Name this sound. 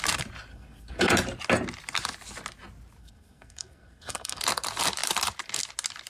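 plastic wrapping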